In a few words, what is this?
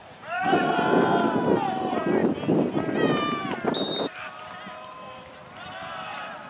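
shouting voices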